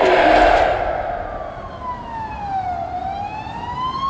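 Crowd noise fades out during the first second. Then a siren wails, its pitch falling slowly and rising again.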